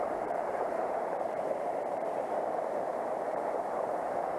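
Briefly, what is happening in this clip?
Steady rushing of a small waterfall and the creek water flowing over rocks.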